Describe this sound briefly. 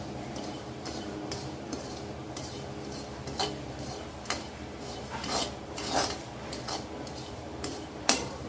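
Metal spatula scraping and tapping against a metal pan as semolina (suji) is stirred while it roasts in ghee. The clicks and scrapes come irregularly throughout, over a steady low hum.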